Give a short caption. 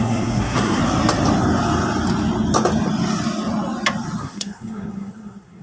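Hand tools working the spark plugs out of a Toyota Prius engine: scattered metallic clicks and knocks from the socket and extension in the plug wells, over a steady background rumble.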